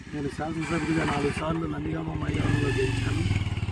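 A vehicle engine starts running a little past halfway in, a steady low hum that carries on under a man's speech.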